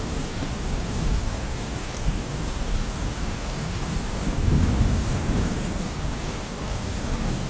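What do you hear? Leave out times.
Thunderstorm: steady heavy rain with rolling thunder.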